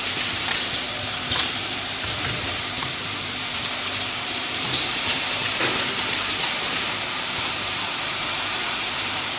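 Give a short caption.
Pneumatically driven automatic bottle filling and capping line running: a steady high hiss with scattered small clicks and knocks from the machinery.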